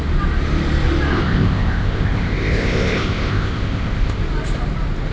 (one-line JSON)
{"title": "海光新村, East Dist., Hsinchu City - Walking in the old community alley", "date": "2017-10-06 18:11:00", "description": "Walking in the old community alley, traffic sound, Binaural recordings, Sony PCM D100+ Soundman OKM II", "latitude": "24.80", "longitude": "120.99", "altitude": "45", "timezone": "Asia/Taipei"}